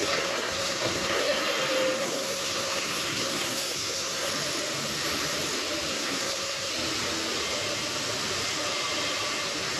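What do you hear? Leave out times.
Arc welding on steel beams: a steady crackling, frying hiss from the welding arc, with a few slightly louder bursts.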